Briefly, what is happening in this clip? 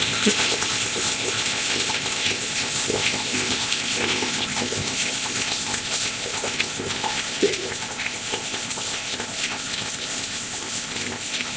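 Steady rain falling, an even hiss dotted with tiny drop ticks.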